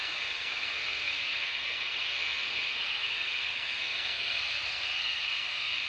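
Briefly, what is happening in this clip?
Panavia Tornado's twin Turbo-Union RB199 turbofans running with a steady, loud high-pitched whine over a bed of jet noise.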